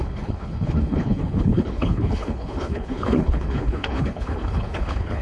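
Wind buffeting a phone's microphone over open water, a steady low rumble, with water splashing against a small boat's hull and a few faint knocks about two and a half and three and a half seconds in.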